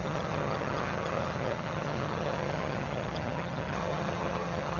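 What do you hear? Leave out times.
Kubota M6040SU tractor's diesel engine running steadily under load while its rear rotary tiller churns dry soil, with a steady drone and a rushing, gritty noise from the tiller. The sound shifts abruptly several times.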